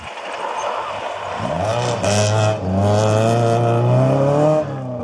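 Rally car engine accelerating hard on a gravel stage: its note climbs steeply and is held at high revs, with a brief dip in revs near the end. A burst of gravel spraying from the tyres comes about two seconds in.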